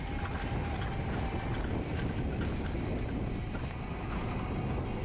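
Wiegand alpine coaster sled running down its tubular steel rails, heard from on board: a steady rumble and rattle of the wheels on the track. A faint steady whine runs through the first two seconds.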